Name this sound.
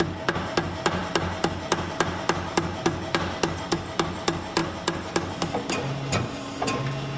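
power hammer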